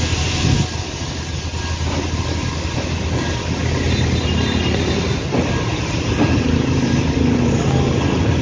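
Train running, heard from inside a coach: a steady rumble of wheels on the rails, with a high hiss that drops away about half a second in.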